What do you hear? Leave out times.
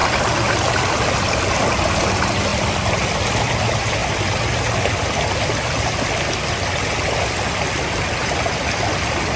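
Shallow creek running fast over rocks and gravel, a steady rush of water.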